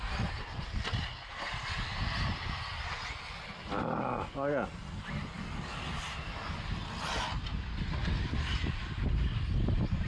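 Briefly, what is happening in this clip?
Wind on the microphone at an open outdoor track.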